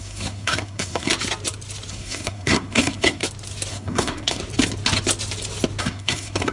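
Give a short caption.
A deck of oracle cards being shuffled hand over hand. It makes a continuous run of quick, irregular soft flicks and taps of card stock.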